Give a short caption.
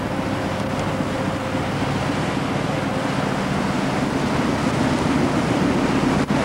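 Steady rush of wind on the microphone and sea wash, over a low steady drone of ship's engines.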